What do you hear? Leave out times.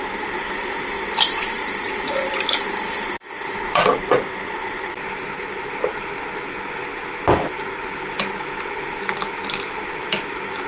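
Water poured and dripping into a glass blender jug of mango pieces and sugar, with scattered short ticks and splashes over a steady low hiss.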